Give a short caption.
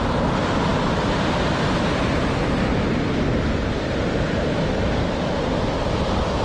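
Ocean surf breaking and washing up a sandy beach.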